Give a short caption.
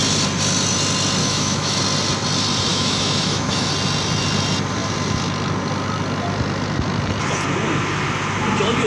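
Laser cutting machine at work cutting an acrylic sheet: a steady machine hum with an airy hiss on top.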